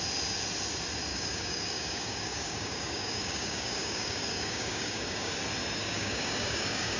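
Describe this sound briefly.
Blackburn Buccaneer's twin Rolls-Royce Spey jet engines running steadily as the aircraft taxis slowly, a continuous jet roar with a high whine on top. Later on, faint parts of the whine shift in pitch.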